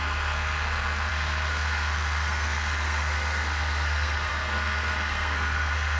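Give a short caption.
Steinel heat gun running.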